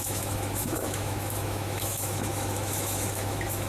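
Hands handling wet fly line in a sink of soapy water: faint small splashes and squishes, with a few light ticks about a second apart.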